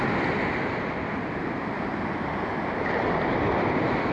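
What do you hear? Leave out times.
Ocean surf breaking and washing up a sandy beach.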